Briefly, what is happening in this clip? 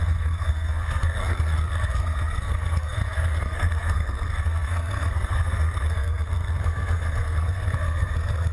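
Steady, loud wind rush and low rumble on a handlebar-mounted camera's microphone as a road bike descends at high speed.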